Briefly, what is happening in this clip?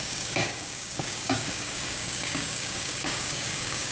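Shrimp sizzling in hot oil in a stainless steel pan, a steady hiss, with scattered sharp clicks and taps of metal tongs against the pan as the shrimp are turned.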